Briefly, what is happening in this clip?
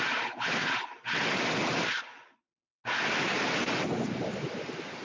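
Black and Decker food processor motor pulsed in a string of short bursts.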